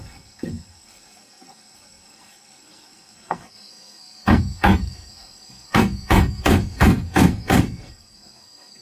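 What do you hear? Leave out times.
Claw hammer driving nails through a wooden strip into plank wall boards.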